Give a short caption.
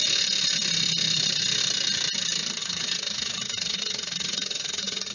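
Prize wheel spinning, its rim pegs clicking rapidly past the pointer.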